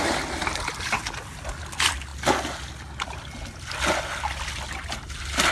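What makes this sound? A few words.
water splashing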